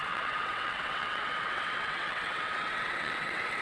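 Jet whine and rush of the four turbojets of the Boeing Dash 80 prototype at takeoff power, the whine climbing slowly in pitch as the engines spool up on the takeoff run.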